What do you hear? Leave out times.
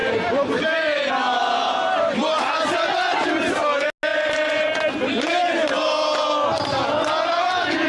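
Large crowd of protesters chanting and shouting together in unison.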